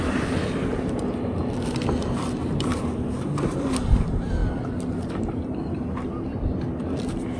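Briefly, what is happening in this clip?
Steady low drone of an engine under a rushing wind-like noise, with a few light clicks and knocks scattered through.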